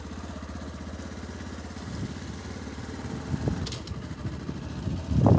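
Suzuki motorcycle engine running steadily while riding, with an even low pulsing, and a louder low rumble about five seconds in.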